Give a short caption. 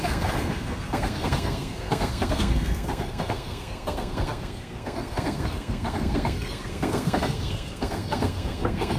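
Container wagons of a long freight train rolling past at speed.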